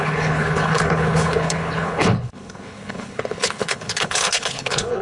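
A Mazda 6 front passenger door shut with one loud thump about one and a half seconds in, cutting off a steady low hum from outside; then a run of light clicks and knocks inside the closed cabin.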